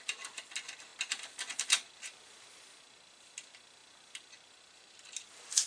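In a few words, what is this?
screwdriver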